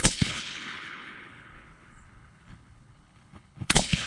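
Two suppressed rifle shots from an AR-15 in .223 Wylde fitted with a Liberty Infiniti X suppressor, about four seconds apart. Each is a sharp crack with a fainter crack just after it and a tail that fades away over a second or two.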